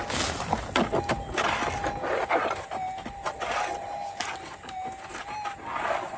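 Minelab GPZ 7000 metal detector's steady threshold hum, with a slight waver in the tone as the coil passes over a faint, quiet target. Scattered crunching of dry leaf litter under the coil and boots.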